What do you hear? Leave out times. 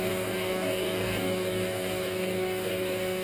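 A powered parachute's engine and propeller drone steadily in flight at a constant throttle, one unchanging pitch with no revving up or down.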